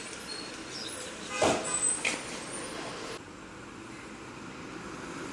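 Private buses in street traffic: a few short, sharp hissing bursts in the first half, the loudest about one and a half seconds in, then the sound changes abruptly to a bus approaching, its noise building steadily.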